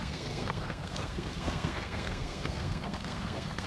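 Wind buffeting the camcorder microphone: a steady low rumble, with scattered faint ticks from handling of the camera.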